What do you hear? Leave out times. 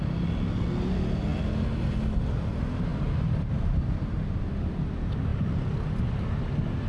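Busy road traffic: cars and motorcycles passing close by, with engine notes climbing in pitch as vehicles accelerate, over a constant low rumble.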